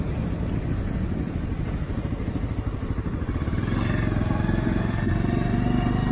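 Motorcycle engine running under way, a dense low rumble from the rider's own bike. The note turns steadier about three and a half seconds in.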